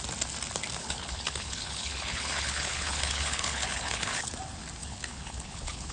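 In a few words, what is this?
frying eggs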